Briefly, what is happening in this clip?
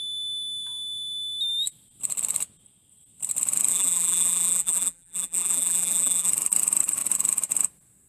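A miniature three-cylinder steam engine running on compressed air at about 10 psi.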